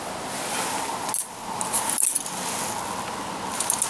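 Thin metal rods with brass-capped ends clinking against each other as a bundle of them is handled, a few scattered sharp clicks. They are the support rods of a Shooting Chrony F-1 chronograph.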